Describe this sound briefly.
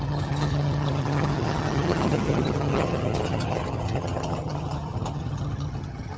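Jeep driving a dirt trail.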